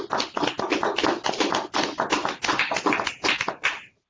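Several people clapping out of step over a video call, a quick uneven patter of hand claps that stops at the very end.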